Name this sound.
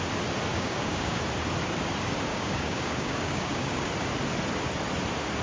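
river rapids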